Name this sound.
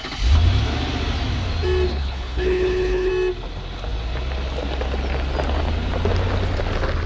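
van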